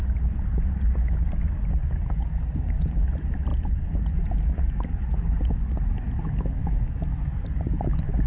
Utena, Lithuania, tiny ice drone
I have alreadyrecorded on this spot several times. But now there's newly built road above and some large pipe under it. The stinky waters flows through it and forms kind of little waterfall covered with ice. I placed a pair contact mics on this tiny ice...